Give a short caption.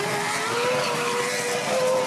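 Red Bull Formula One car's engine held at high revs during doughnuts, its pitch wavering slightly up and down, over the hiss of the spinning, smoking rear tyres.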